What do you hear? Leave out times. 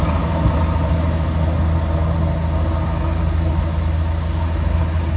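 Diesel railcar's engine running with a steady low drone as the railcar pulls away, slowly fading as it draws off into the distance.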